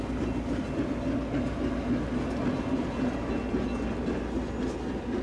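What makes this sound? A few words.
diesel locomotive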